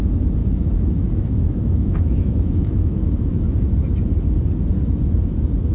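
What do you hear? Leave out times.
Cabin noise of an Airbus A320neo on final approach with its flaps extended: a steady low rumble of engines and airflow, with a faint steady hum above it.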